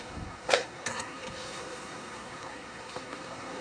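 Steady outdoor wind rush, with a single short knock a little under a second in.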